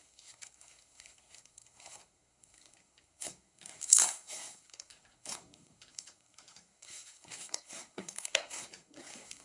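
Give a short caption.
Thick slime being squished, folded and stretched by hand: a run of sticky clicks and crackles, with several louder pops.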